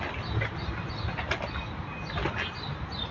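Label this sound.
birds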